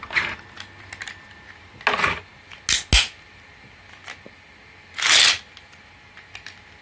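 Plastic clicks and short rasps as a Beyblade is fitted onto its string launcher. A sharp double click about three seconds in is the loudest sound.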